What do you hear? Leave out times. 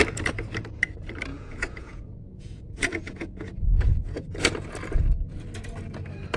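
Irregular plastic clicks, taps and snaps as the inside of an Epson inkjet printer is taken apart by hand, its clips and gear parts being worked loose.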